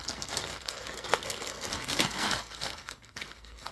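Plastic bag crinkling and rustling in irregular crackles as it is handled and opened.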